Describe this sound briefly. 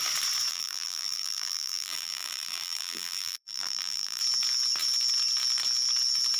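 Fried rice sizzling in a hot pan while it is stirred and tossed with a spatula, a dense hiss with many small scraping clicks.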